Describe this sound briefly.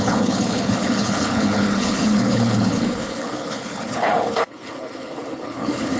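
Old forklift's engine running and working, its speed rising and falling as it maneuvers.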